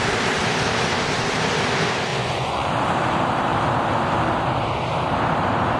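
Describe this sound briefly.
Montreal Metro rubber-tyred train running out of the station past the platform, a loud steady rush of wheels and motors.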